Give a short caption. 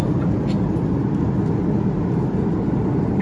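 Steady cabin noise inside a Boeing 737 MAX in flight: a low, even rumble of engines and airflow, with a few faint paper rustles and clicks as the in-flight literature is handled.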